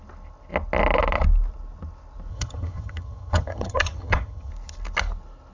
Sound effects > Objects / House appliances
A mechanical pencil sharpener putting down, locking, unlocking and picking up.